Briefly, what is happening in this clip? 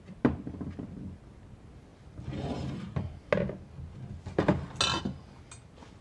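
Kitchenware handled on a wooden table: a glass baking dish of dry ramen blocks and a plastic mixing bowl.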